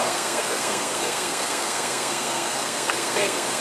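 Steady rushing machine noise, unchanging and spread evenly from low to very high pitches, with a short spoken word near the end.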